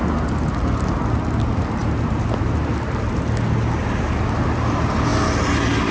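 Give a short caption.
Road traffic on a busy street: cars driving past.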